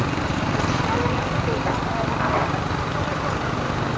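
Steady low engine hum, with faint voices over it.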